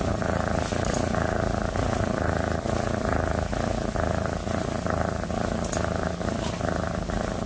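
Domestic cat purring, faint and steady, while it suckles on a person's earlobe.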